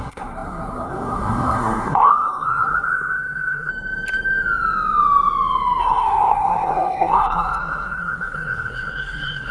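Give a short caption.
Emergency-vehicle sirens wailing over road traffic noise.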